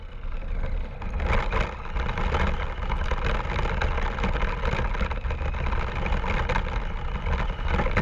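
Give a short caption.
Radio-controlled car's motor running hard, its whine rising in pitch several times as it speeds up, over a heavy steady rumble with scattered knocks and bumps.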